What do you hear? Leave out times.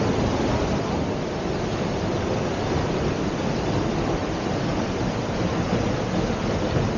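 Waterfall.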